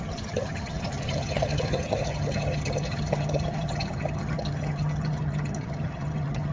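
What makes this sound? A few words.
coolant draining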